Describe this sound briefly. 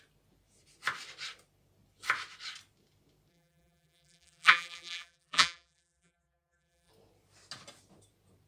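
Chef's knife cutting tomatoes on a plastic cutting board: about fifteen short slicing strokes at irregular spacing, each a quick scrape of the blade through the tomato onto the board. A faint low hum runs underneath.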